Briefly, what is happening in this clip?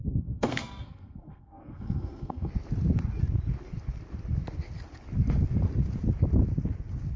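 Winchester Model 1897 pump-action shotgun firing.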